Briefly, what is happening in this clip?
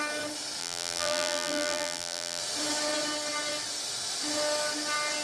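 CNC wood router carving a repeating decorative motif into a wooden panel: the spindle and bit give a steady high hiss of cutting wood.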